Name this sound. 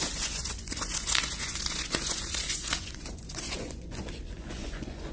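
paper mailer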